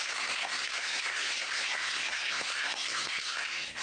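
Audience applauding, a dense mass of clapping that begins to die away near the end.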